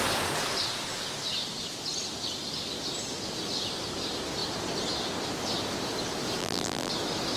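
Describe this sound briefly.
Outdoor nature ambience: birds chirping in many short, high calls over a low steady hiss.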